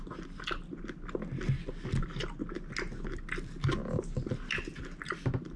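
A person chewing a mouthful of steamed pork bun with its filling of pork, sauce and coleslaw: quiet, irregular wet smacks and clicks of the mouth, one a little louder about four and a half seconds in.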